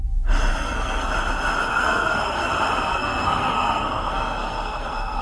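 A quiet, steady rushing noise that starts abruptly about half a second in and slowly fades, over a low rumble.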